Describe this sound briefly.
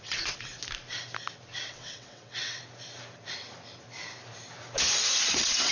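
Dishes, glass and kitchenware crashing and shattering as they are knocked off a kitchen counter.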